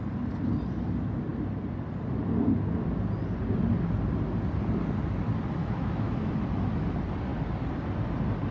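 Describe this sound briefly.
Boeing 737-800 airliner's CFM56-7B turbofan engines heard from the ground during a flyover as a steady low rumble.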